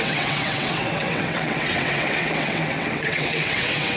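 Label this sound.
sewing machine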